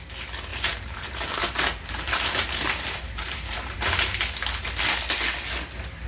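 Clear plastic wrapping crinkling and crackling in quick, irregular crackles as it is handled and pulled at around a bottle, stopping near the end.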